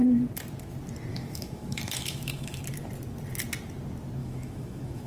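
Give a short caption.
Small kitchen sounds of mixing batter in a stainless steel bowl.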